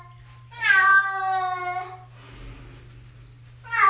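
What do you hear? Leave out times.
Domestic cat meowing loudly in protest at being bathed: three long, drawn-out meows, each sliding slightly down in pitch.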